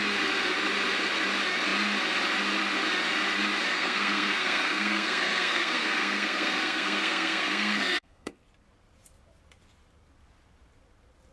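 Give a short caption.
Personal bullet-style blender with a stainless-steel motor base blending roasted red peppers and tomatoes into a smooth sauce.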